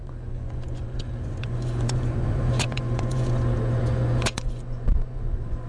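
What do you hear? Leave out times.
Steady electric hum of the aquaponics water pump running, with water spraying out of small pinholes drilled in the PVC feed tubes onto the grow-bed gravel.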